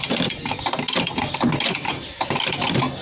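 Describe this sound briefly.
A hand wrench clicking and clinking against metal as it turns the nuts on a car's brake master cylinder: a run of quick, irregular metallic clicks and knocks.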